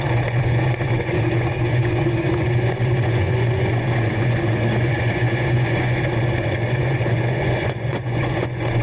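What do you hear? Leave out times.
Race car engine heard from inside the cockpit at racing speed: a loud, continuous drone whose pitch rises and falls slightly as the throttle changes.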